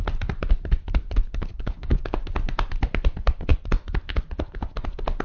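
Percussive hand massage on a thigh through denim jeans: a fast, steady run of hand strikes, about eight to ten a second.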